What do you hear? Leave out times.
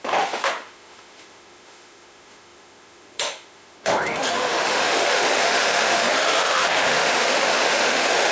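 Miele Silverstar S280i canister vacuum cleaner, a 1200 W model, being switched on after a few short knocks of handling.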